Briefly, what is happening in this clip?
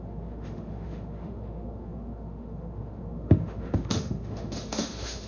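Steady low room hum with occasional soft clicks.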